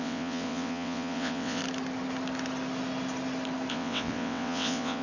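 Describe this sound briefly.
A steady electrical or mechanical hum, with faint scattered rustles and small taps from gloved hands wrapping resin-soaked mesh tape around a stainless steel pipe.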